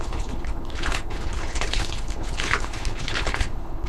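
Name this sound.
bubble wrap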